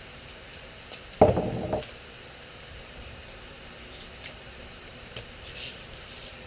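A short, loud clatter about one and a half seconds in as a roll of painter's tape is handled and set down on the workbench, followed by faint scattered clicks and rustles of gloved hands working a plastic wiring conduit into its channel.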